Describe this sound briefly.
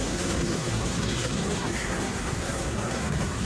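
A 4x4 driving over a rough, rocky dirt track, heard from inside the cab: a steady rumble of engine and tyres with continuous rattling and knocking as the vehicle jolts over the bumps.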